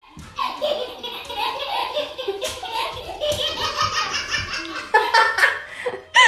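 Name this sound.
dog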